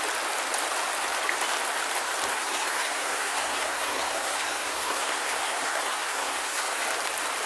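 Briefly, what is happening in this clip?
Steady rain falling: an even hiss, with scattered single drops ticking now and then.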